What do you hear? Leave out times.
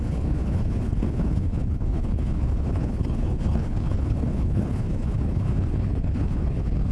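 Motorcycle riding along steadily: the engine running under a heavy, unbroken wind rumble on the microphone.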